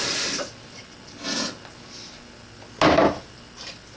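Tap water running into a stainless steel cooking pot shuts off about half a second in. About three seconds in, the pot is set down on the counter with one loud knock and a short scrape, followed by a few faint clinks.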